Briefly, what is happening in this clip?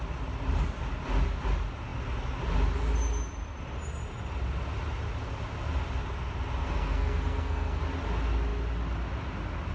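Chieftain main battle tank's Leyland L60 multi-fuel engine running as the tank moves slowly on its steel tracks.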